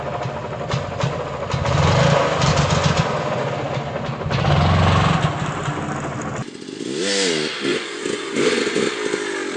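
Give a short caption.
KTM 300 XC-W single-cylinder two-stroke dirt bike engine revving in surges as the front wheel is lifted into slow wheelies.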